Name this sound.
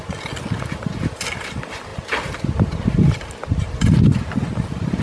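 footsteps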